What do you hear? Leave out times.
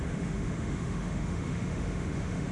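Ship's engines running under way with a loud, steady drone and low hum, with a few faint steady tones riding above it.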